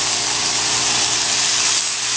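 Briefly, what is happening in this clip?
Carrots, peas and garlic sizzling steadily in oil and soy sauce in a nonstick frying pan as cooked rice is tipped in from a plastic bowl.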